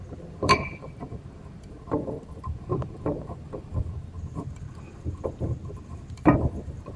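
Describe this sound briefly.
Scattered small clicks and knocks of a screwdriver and metal waveguide parts handled on a wooden bench as flange screws are fitted.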